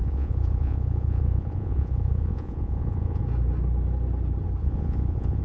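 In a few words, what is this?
truck engine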